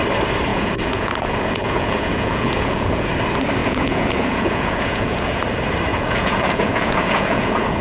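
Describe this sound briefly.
Passenger train running at speed, heard from beside an open carriage window: a steady rumble of wheels on rail mixed with rushing air, with faint clicks throughout.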